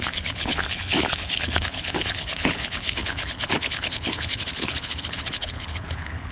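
Salt being thrown by hand from a scoop onto an icy walkway: a dense spray of tiny clicks as the grains land, easing off about five and a half seconds in, with footsteps among it.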